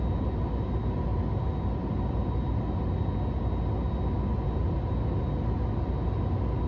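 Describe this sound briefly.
Airbus A321neo cabin noise from a window seat over the wing: the steady rush of the engines and airflow during the climb.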